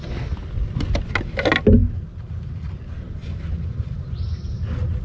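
Honey bees buzzing around a wax honeycomb as it is cut free from the underside of a wooden lid with a knife: a run of sharp clicks and crackles, then one loud thump about one and a half seconds in.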